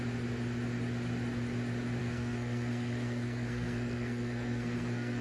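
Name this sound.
power plant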